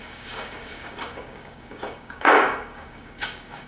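Close-miked eating sounds of people chewing, with a few faint clicks and rustles and one sharp, loud, short sound about two seconds in.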